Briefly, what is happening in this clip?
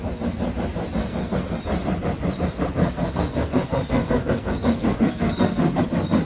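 LNER J27 0-6-0 steam locomotive No. 2392 working hard.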